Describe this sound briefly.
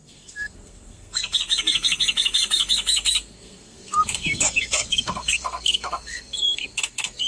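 Black-winged myna singing.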